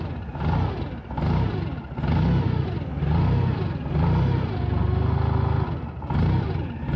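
Toyota forklift's LPG engine idling rough, its speed surging up and down roughly once a second. The surge comes from the gas regulator's mixture knob being set wrong, here letting in too much gas.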